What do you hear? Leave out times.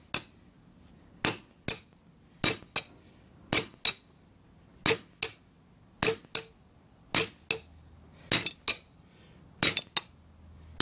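Short sledgehammer striking a steel round rod laid across a steel strap hinge on a sand-filled leather bag, cold-bending the hinge leaf to a radius.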